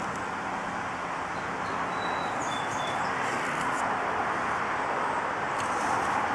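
Steady outdoor background noise, like distant traffic, with a couple of faint short high chirps two to three seconds in.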